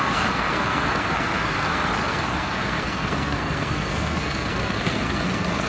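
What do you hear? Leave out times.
Vehicle engines running with road traffic noise: a steady low engine rumble throughout.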